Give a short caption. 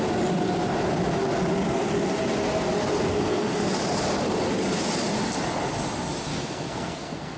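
Keihan 8000 series limited express train pulling out of the station.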